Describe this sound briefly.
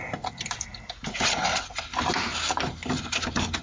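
Irregular clinks, knocks and scrapes of hand tools and metal parts on a car's engine, as the engine mount is being refitted.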